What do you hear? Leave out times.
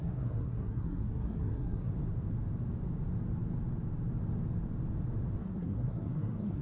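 Steady cabin noise of a 2022 Fiat 500 1.0 Hybrid cruising at highway speed: a low drone from its three-cylinder engine under road and tyre noise from its R15 Kumho all-season tyres.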